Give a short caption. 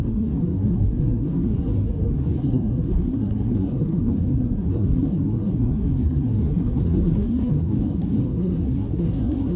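Steady low rumble of a car driving on a wet road, heard from inside the cabin: engine and tyre noise with a faint hiss above it.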